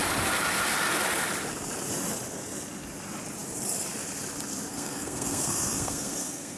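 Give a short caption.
Wind rushing over the microphone and snow scraping under a rider sliding down a groomed slope.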